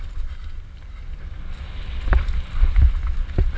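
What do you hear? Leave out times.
Mountain bike descending a rough dirt trail: a steady low rumble of wind and vibration on the bike-mounted camera, broken by frequent knocks and rattles as the bike hits bumps and roots.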